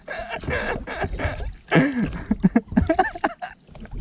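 A woman's voice making playful wordless vocal noises: short sliding sounds that rise and fall, with the loudest about two seconds in.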